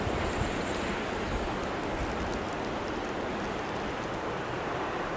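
Steady rushing wind of a snowstorm, an even hiss with no distinct events.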